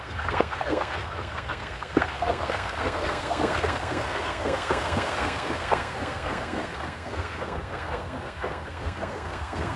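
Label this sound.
water splashing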